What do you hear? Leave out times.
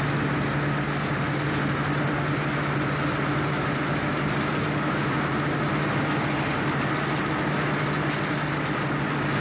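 Rice combine harvester running steadily while it cuts rice: a loud, continuous drone from its engine and threshing machinery at an even pitch.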